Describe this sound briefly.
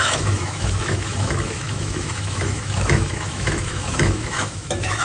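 Spatula stirring and scraping semolina as it roasts in ghee in a metal kadai, with a low frying sizzle, in irregular strokes.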